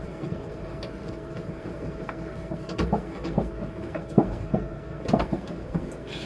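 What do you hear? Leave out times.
Scattered small clicks and taps of a screwdriver and wire ends being worked at the terminal screws of a well pressure switch, over a faint steady hum.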